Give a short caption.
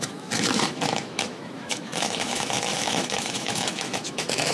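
Fireworks crackling.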